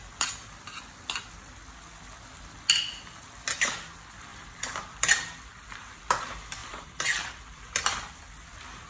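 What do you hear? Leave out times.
Beef and vegetables frying in a metal wok with a low, steady sizzle.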